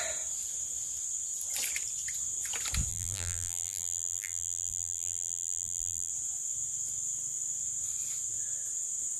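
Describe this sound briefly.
A steady, shrill insect chorus drones at two high pitches. A few short knocks and rustles of handling sound over it.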